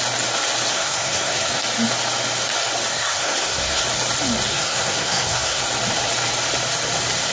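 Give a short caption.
Pork belly and onions sizzling on a tabletop electric griddle: a steady frying hiss.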